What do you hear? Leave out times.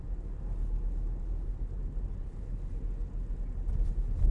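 Car cabin noise while driving slowly: a steady low rumble of engine and tyres heard from inside the car.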